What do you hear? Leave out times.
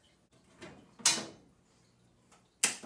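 A handful of sharp metallic clicks and clacks from the steel door and latch of an electrical breaker panel being opened and handled.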